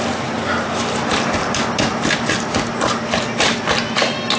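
Spatula knocking and scraping against a stainless steel mixing bowl as a wet raw meatloaf mixture is stirred. Irregular knocks come a few a second, starting about a second in.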